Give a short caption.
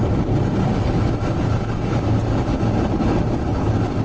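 Vehicle driving on a dirt road: steady tyre and road noise with a low engine hum.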